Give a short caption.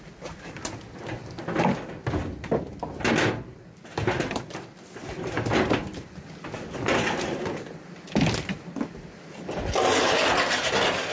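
Handling noise from a yellow extension cord being gathered in loops and dragged over concrete.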